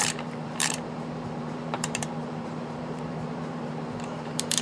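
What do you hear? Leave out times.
Hand ratchet wrench clicking as a Loctited bolt is tightened by feel.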